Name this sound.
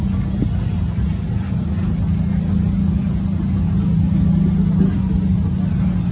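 motor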